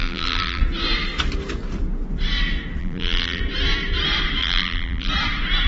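A night insect chorus, most likely katydids or crickets: a steady high-pitched trilling that pulses about four to five times a second and breaks off briefly in the middle. A few faint rustling clicks come about one and a half seconds in.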